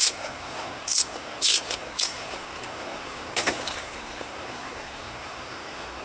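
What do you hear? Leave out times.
Knife splitting hazel and willow sticks lengthwise into thatching spars.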